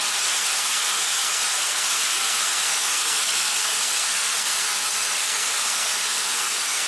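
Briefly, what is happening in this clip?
Lance-type snowmaking guns spraying water and compressed air into the cold air, a steady unbroken hiss.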